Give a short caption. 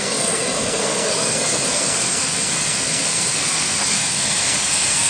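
Miniature live-steam locomotive letting off steam.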